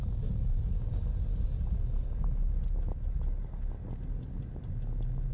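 Car engine running and a steady low rumble heard from inside the cabin as the vehicle rolls slowly along a dirt road.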